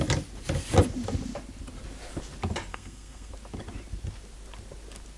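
Plastic Cobi building bricks clicking and rattling as a large brick-built section is pressed onto the model's hull. A sharp click at the very start is the loudest, a few more clicks follow over the next three seconds, then only faint handling ticks.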